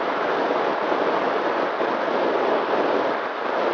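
Steady wind rushing over the onboard camera microphone of a Nano Talon FPV plane in fast, low flight, loud and even throughout.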